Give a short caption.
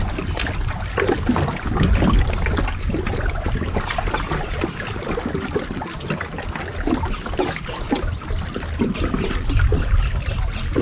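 Water lapping and splashing against a kayak hull, a continuous uneven wash with small ticks and knocks.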